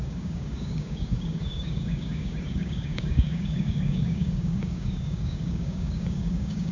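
Outdoor ambience: a steady low rumble with birds chirping over it, a quick run of short high chirps in the middle and a few single calls before and after.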